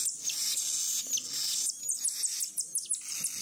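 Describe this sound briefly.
Baby cockatiel chicks begging to be fed.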